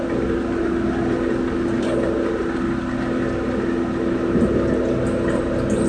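A steady electric motor hum, two even low tones over an airy hiss, unchanged throughout, most likely the kitchen range-hood fan running over the gas stove.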